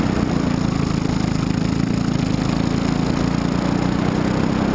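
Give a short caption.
Briggs & Stratton LO206 single-cylinder four-stroke kart engine heard from on board at racing speed.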